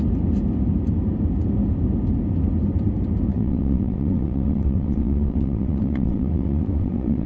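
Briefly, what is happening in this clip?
Jet airliner's engines and airframe heard from inside the cabin as the plane taxis before take-off: a steady, loud low rumble and hum.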